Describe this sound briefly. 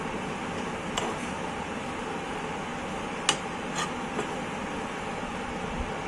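A spatula stirring penne in a non-stick frying pan, knocking against the pan a few short times, over a steady hiss.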